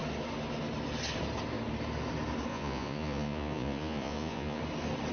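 A knife blade drawn through a leather hide along a table edge to trim a straight edge, giving a few faint scratching, slicing strokes over a steady low background hum.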